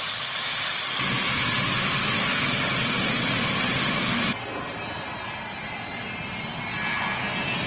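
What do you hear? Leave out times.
Twin turbojet engines of a Learjet 25 (General Electric CJ610) heard across several spliced clips, cutting abruptly from one to the next. There is a high-pitched whine on the ground.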